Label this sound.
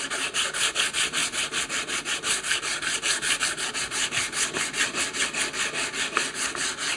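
sandpaper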